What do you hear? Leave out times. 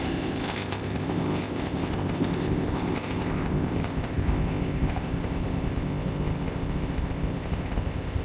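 A small vehicle engine running steadily while driving along a street.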